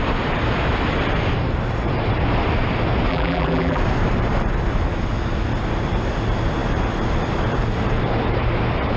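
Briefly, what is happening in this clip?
Triumph Street Triple's inline three-cylinder engine running at road speed, mixed with heavy wind rush on the helmet-mounted microphone.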